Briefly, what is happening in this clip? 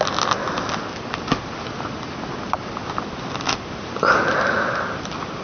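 Thick pummelo rind and pith being pulled and torn off the fruit by a hand in a rubber glove: irregular soft tearing and crunching with scattered sharp clicks.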